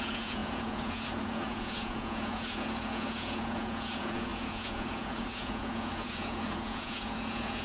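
A hand rubbing a cat's back fur in quick, even strokes: a soft rustle about two to three times a second, over a steady low hum.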